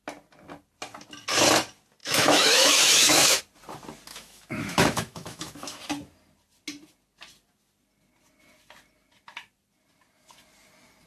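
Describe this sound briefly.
Cordless drill-driver running in several short bursts to back screws out of a vacuum cleaner's motor housing, mixed with the clatter of plastic parts being handled on a wooden bench.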